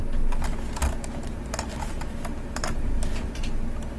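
Computer keyboard keys being tapped, about fifteen faint, irregular clicks.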